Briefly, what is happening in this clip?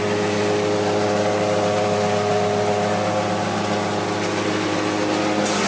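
Motor-driven grass chopper running steadily while long grass leaves are fed in and cut into fodder.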